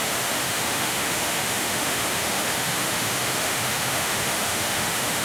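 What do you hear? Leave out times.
Waterfall: a steady, even rush of falling water, mostly hiss with little low rumble.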